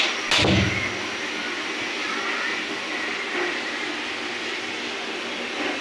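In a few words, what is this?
cooking pot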